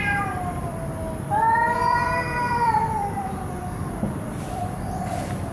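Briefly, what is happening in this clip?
Domestic cats in a standoff yowling: a series of long, drawn-out wavering howls, about five in a row, rising and falling in pitch, the warning caterwaul of two cats facing off.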